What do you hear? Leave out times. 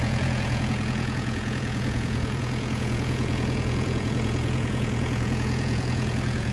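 Kubota U55-5 mini excavator's diesel engine idling steadily, a replacement engine fitted this year.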